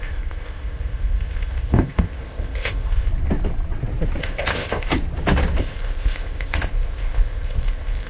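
Outboard motor running steadily as the small boat moves ahead, with a low rumble of motor, water and wind. Several sharp clicks stand out about two seconds in and again between about five and seven seconds.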